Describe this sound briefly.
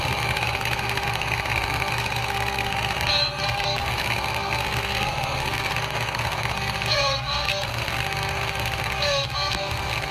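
Diesel engine of a Cat 226B skid steer loader running steadily, heard from underneath among the hydraulic hoses.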